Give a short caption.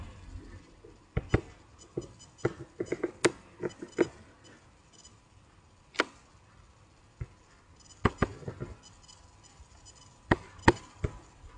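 Irregular sharp clicks and taps of a computer mouse and keyboard, some coming in quick runs of keystrokes.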